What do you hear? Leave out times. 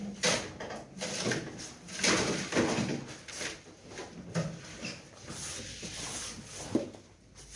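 A broom sweeping demolition debris: irregular scraping strokes with scattered knocks.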